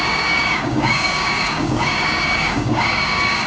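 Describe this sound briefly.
Brother GT-361 direct-to-garment printer printing a shirt: the print-head carriage shuttles back and forth in a steady, even rhythm, each pass carrying a high motor whine.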